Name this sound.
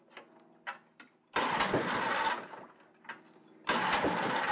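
outboard motor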